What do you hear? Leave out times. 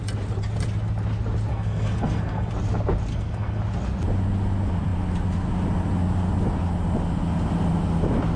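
Steady road and wind noise of an aluminium tinny being towed on its trailer along a road.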